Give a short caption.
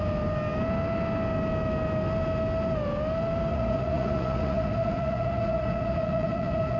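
Nazgul Evoque F5 five-inch FPV quadcopter's brushless motors whining at a steady pitch over a rush of air.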